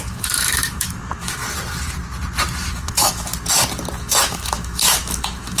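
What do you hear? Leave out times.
Paper and stationery handled close to the microphone while decorating a journal.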